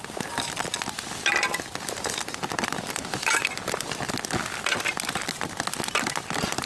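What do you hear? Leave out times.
Dry split kindling catching fire in an open fire lay, crackling with sharp irregular snaps and pops. The snaps come more often as the flames build.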